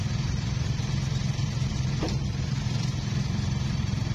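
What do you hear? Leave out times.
Engine and road noise of a moving vehicle, heard from inside it: a steady low engine drone under a hiss of wind and tyres.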